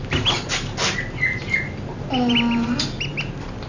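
Ducklings peeping in short high notes while pecking grain from a hand, with a quick run of sharp taps from their bills in the first second.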